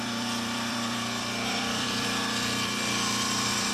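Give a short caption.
A 2003 AirEase Concept 1000 heat pump's outdoor unit running through a defrost cycle.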